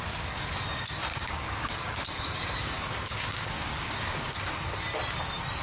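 Eating sounds: scattered sharp clicks and small crunches from fingers handling fried rat and green mango salad, and from chewing, over a steady low rumble.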